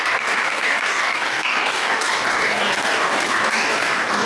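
Audience applauding: many hands clapping, beginning to die down near the end.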